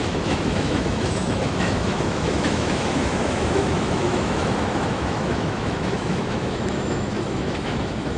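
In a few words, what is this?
freight train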